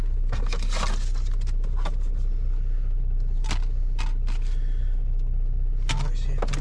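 Rummaging through a car's glovebox: CDs and their cases and paper sleeves clicking and rustling as they are handled, a few sharp clicks scattered through. Underneath runs a steady low hum.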